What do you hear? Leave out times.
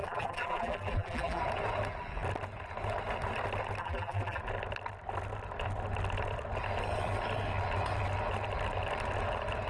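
Mountain bike riding over a dirt and gravel trail: steady tyre noise on loose ground with continual rattling and clattering from the bike.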